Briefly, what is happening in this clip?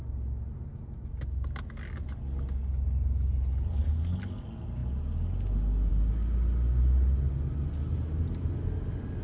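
Car driving.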